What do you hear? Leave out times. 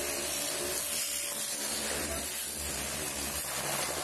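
Pressure washer running steadily, its motor humming with a steady whine under the hiss of the high-pressure jet spraying onto a car's body panels and wheel.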